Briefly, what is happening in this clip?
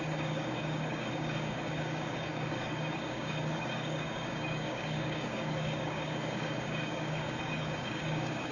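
Lathe running, driving its carriage along the reground bed: a steady mechanical hum with a low, evenly pulsing throb.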